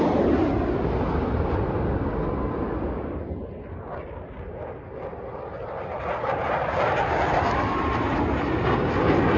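Jet noise from Blue Angels F/A-18 Super Hornets: the sound of the four-jet diamond fades away after it passes overhead, then from about five and a half seconds in it builds again as the following pair of jets takes off.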